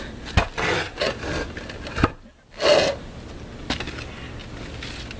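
Hand tool scraping and spreading roofing cement on the roof underlayment beside the concrete tiles, in irregular strokes, with two sharp knocks and a brief pause partway through.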